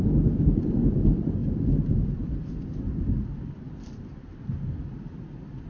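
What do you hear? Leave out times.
Thunder.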